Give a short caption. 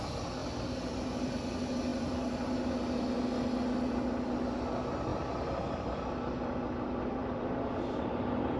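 Volvo VNL semi truck's diesel engine running steadily as the truck rolls slowly, heard inside the cab.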